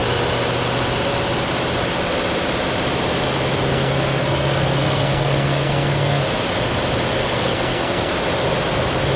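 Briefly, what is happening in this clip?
LML Duramax 6.6 L V8 turbo diesel with a Stealth 64 turbocharger running, a high, steady turbo whistle over the engine.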